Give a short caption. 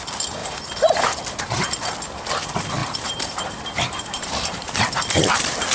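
Two dogs play-fighting in dry leaves: continual scuffling and rustling with short growls and snarls.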